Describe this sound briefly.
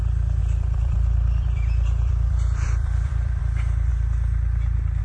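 Tractor engine running steadily: an even, low drone.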